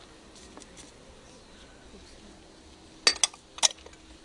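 Cooking utensils clinking against cookware: two sharp clinks about half a second apart, a little over three seconds in.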